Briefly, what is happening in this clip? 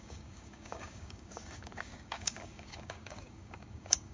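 Plastic fiber-optic connector cleaning cassette handled and turned over in the hands: faint rubbing and tapping with a few sharp plastic clicks.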